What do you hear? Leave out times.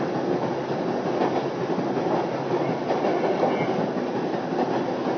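Yoro Railway electric train running at steady speed, heard from inside the rear car.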